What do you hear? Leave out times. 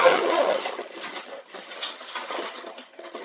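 Zipper on a Comica fabric microphone carry case being pulled along to close it in several short, uneven rasps, mixed with the rustle of the case being handled.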